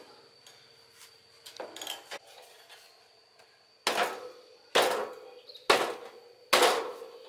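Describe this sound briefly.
Knocks and clunks of an air-conditioner outdoor unit's casing panel being handled and fitted back over the unit.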